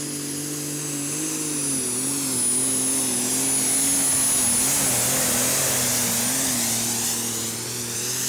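John Deere 8520-based pulling tractor's engine running at full throttle under load during a pull, its pitch wavering, with a high whine that rises at the start and is then held. The sound eases off a little near the end.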